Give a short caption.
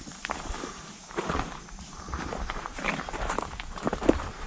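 Footsteps of a hiker walking along a dry dirt trail: a steady run of soft scuffs and crunches, one after another.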